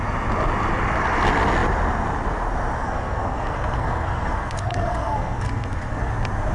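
Road traffic at an intersection: cars driving past close by, a steady rumbling noise that swells to its loudest about one and a half seconds in and then drops away sharply.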